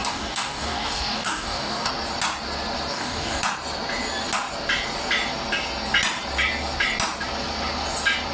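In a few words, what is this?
hammer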